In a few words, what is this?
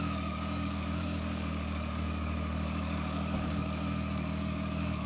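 motorcycle engine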